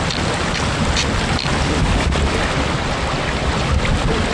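Steady rushing of a partly frozen stream, with about four crisp crunches of footsteps on snow and ice in the first two seconds and a few dull thumps later on.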